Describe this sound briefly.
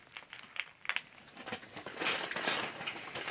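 Wrapped chocolate candies and their plastic bag crinkling as they are handled, in several bursts.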